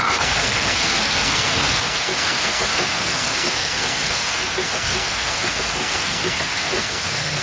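Chopped tomatoes and onions frying in hot oil in a nonstick pan: a loud, steady sizzle as they are stirred with a wooden spatula.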